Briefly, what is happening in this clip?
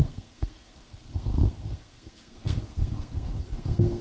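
Handling noise from a handheld microphone being passed along and picked up: several irregular low thumps and rubbing rumbles.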